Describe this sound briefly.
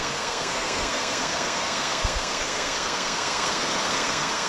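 Steady rushing noise of a fast-flowing river current.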